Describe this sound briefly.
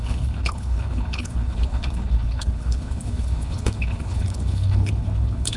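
Close-up chewing and wet mouth sounds of a person eating cheese fries, with many small clicks over a low steady hum.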